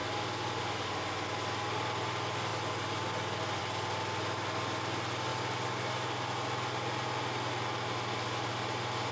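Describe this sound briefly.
Loncin engine of a homemade mini skid steer loader running steadily.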